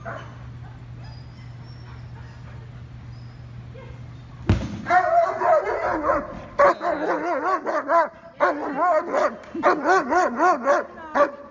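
Young German Shepherd whining and yipping in rapid rising-and-falling cries, several a second, from about five seconds in, excited during play, with sharp clicks among them. Before that there is only a steady low hum.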